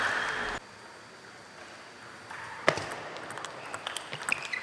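Table tennis rally: a sharp crack of the ball off a paddle about three seconds in, then a quicker run of lighter clicks as the ball strikes paddles and table. Before that, a loud burst of noise cuts off abruptly under a second in.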